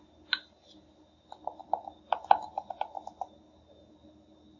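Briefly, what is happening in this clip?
Light handling sounds of a spice jar and a plastic measuring spoon.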